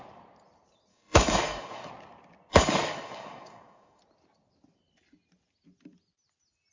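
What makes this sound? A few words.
pistol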